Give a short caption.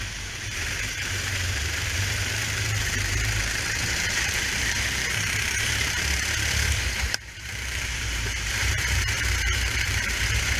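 Racing kart's engine running at speed on the track, heard from on board the kart.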